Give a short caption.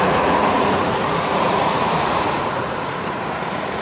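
Road traffic.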